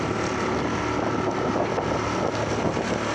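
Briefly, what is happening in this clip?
Small open motorboat's engine running steadily under way, with wind noise on the microphone.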